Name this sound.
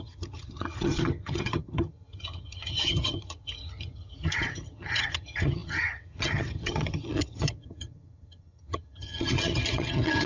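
metal bars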